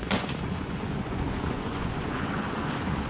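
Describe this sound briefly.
A pickup truck's engine running at low speed as it slowly pushes another truck across snow, with wind buffeting the microphone.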